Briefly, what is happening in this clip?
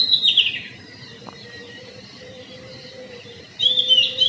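A songbird singing in three phrases of quick, rapidly rising and falling chirping notes, over a faint steady background.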